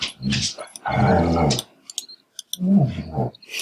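Several sharp computer mouse clicks, with two short low vocal sounds, one about a second in and another near three seconds.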